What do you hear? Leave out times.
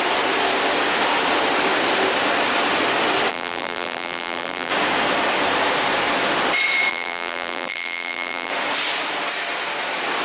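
Machinery running with a steady noise and a light hum.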